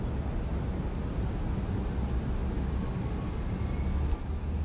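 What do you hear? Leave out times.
City traffic noise, a steady low rumble of passing vehicles.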